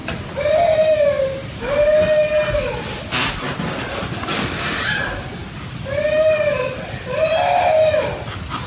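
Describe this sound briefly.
An animal's drawn-out cries, about five calls that each rise and fall in pitch, coming in pairs with pauses between, and a few faint clicks in between.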